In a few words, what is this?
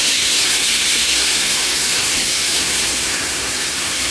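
water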